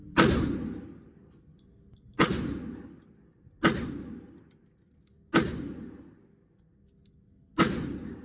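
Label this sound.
pistol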